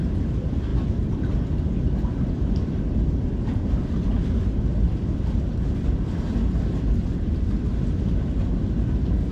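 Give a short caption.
Steady low rumble of outdoor background noise, even throughout, with no distinct events.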